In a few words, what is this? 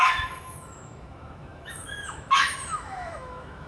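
dog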